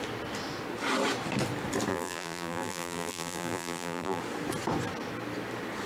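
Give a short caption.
Shrink-wrapped cardboard trading-card box being handled.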